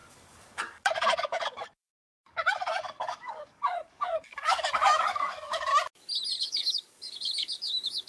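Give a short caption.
A run of farm-animal calls.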